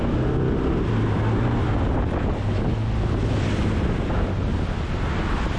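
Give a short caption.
Baysport 600 Offshore's outboard engine running under way through rough surf, its pitch rising and falling several times, over the rush of wind and water against the boat.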